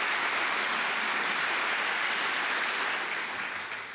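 A large audience applauding, the clapping dying away near the end.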